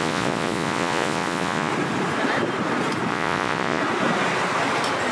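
Steady rushing outdoor background noise of wind on the microphone mixed with road traffic, with a few faint clicks near the end.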